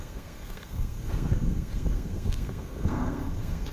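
A cow mooing, a short low call about three seconds in, over a low rumbling background.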